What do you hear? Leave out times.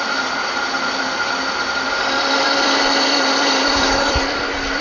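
Vitamix high-power blender motor running at full speed on its soup program, liquefying vegetables and water into soup, which the long blend warms by blade friction. A steady rushing sound with a hum and a high whine held throughout.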